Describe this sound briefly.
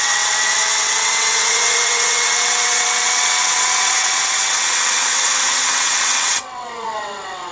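Compressed air from a blow gun hissing into the turbine of a type 3263 aircraft turbo-cooler.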